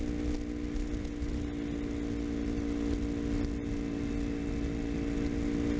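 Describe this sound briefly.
Kawasaki Ninja 250's parallel-twin engine running steadily while riding along at speed, heard from the rider's seat with a low rumble of wind and road underneath.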